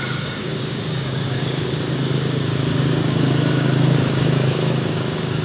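Low, steady hum of a motor vehicle engine running, growing louder towards the middle and then easing off.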